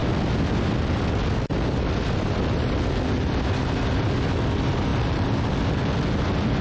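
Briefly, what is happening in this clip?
Open-cockpit Radical race car at speed, heard from the cockpit.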